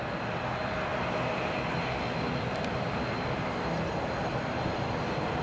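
Embraer ERJ-170's twin CF34-8E turbofan engines running as the airliner lines up on the runway: a steady jet roar with a thin, even whine, growing a little louder in the first second.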